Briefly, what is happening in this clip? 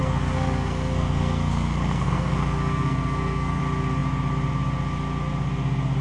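Petrol lawn mower engine running steadily, its hum swelling and fading a little in loudness.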